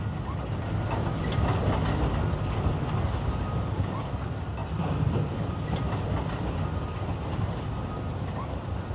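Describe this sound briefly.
Caterpillar 395 excavators' diesel engines running under load alongside idling haul trucks, with rock clattering and crunching as the buckets dig and dump into the trucks' beds.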